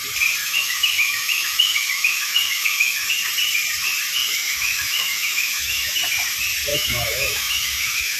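A steady hiss with a rapid chirping call repeating about three times a second, cutting off abruptly near the end.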